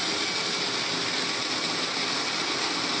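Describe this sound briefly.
Mung bean optical color sorter running: a steady, unchanging mechanical noise with a strong high hiss, as mung beans stream down its chutes.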